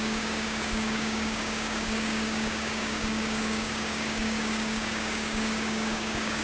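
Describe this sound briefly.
Steady hiss with a constant low electrical hum: the noise floor of the Cessna 150's cockpit intercom and radio audio feed while the plane taxis.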